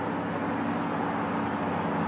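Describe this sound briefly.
Steady hum of distant city road traffic.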